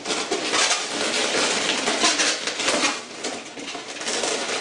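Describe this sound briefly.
Latex 260 modelling balloons squeaking and rubbing against one another as they are twisted and tied together by hand, in an irregular run of squeaks.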